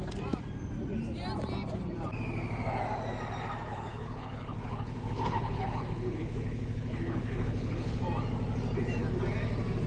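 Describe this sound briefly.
Formula E electric race car passing: a high-pitched motor whine that falls in pitch as it goes by.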